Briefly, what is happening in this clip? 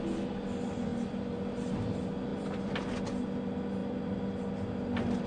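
Volvo EC380D excavator heard from inside its cab: the diesel engine runs steadily under working load, and its pitch shifts now and then as the hydraulics take up and release load. A few sharp knocks sound through it.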